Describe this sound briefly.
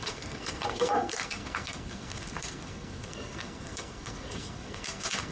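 Irregular clicks, taps and short rasps of a layered wooden block being handled on a metal bandsaw table while packing tape is pulled from its roll and wrapped around it. No saw motor is running.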